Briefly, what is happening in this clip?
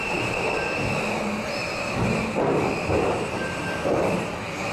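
Several electric RC mini touring cars racing on a carpet track: a steady high whine of their motors and gears over the hiss of tyres on carpet.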